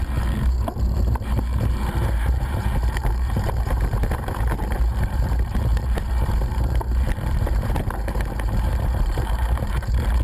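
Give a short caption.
Loud, steady wind rumble and rattle from a camera mounted on a bike speeding down a rough dirt trail, with a few sharp knocks from bumps.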